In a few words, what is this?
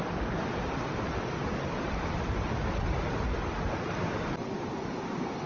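stream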